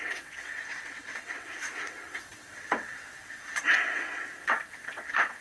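A cloth rag rustling as it is pushed and tucked into an open motorcycle crankcase, with a few light clicks and knocks against metal, the sharpest near the end.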